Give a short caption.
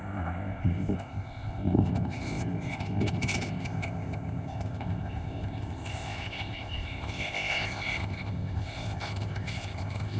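Diesel engine of a tracked hydraulic excavator running steadily under load as the machine climbs a steep dirt ramp.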